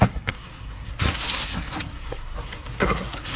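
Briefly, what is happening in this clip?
A cardboard parts box handled and opened, with scattered knocks and scrapes.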